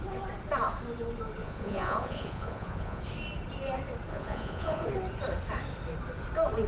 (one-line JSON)
{"title": "Yingge Station, New Taipei City, Taiwan - In the station platform", "date": "2011-11-29 15:39:00", "description": "In the station platform, Birds singing, helicopter\nZoom H4n XY+Rode NT4", "latitude": "24.95", "longitude": "121.35", "altitude": "55", "timezone": "Asia/Taipei"}